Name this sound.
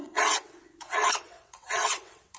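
file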